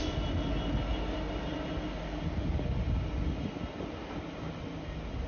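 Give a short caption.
Freightliner Class 66 diesel locomotive passing at the head of a container freight train.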